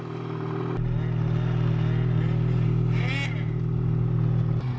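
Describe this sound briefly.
Arctic Cat snowmobile's two-stroke engine running at a steady pitch.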